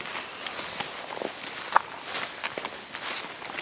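Footsteps walking through grass: an uneven series of soft steps and rustles.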